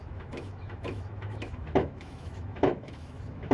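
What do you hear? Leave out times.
Rhythmic clicking and gurgling from a Mazda Miata's clutch hydraulics being bled, as the clutch pedal is pumped and fluid and air are pushed through the bleed hose into a catch bottle.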